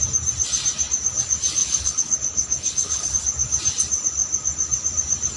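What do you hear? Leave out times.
Insects trilling: a continuous high-pitched, fast, even pulsing.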